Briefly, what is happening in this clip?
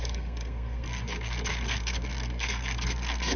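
Gloved hands and a tool scraping and rubbing against the plastic undertray beneath a Honda Civic's front bumper while a fastener is worked loose.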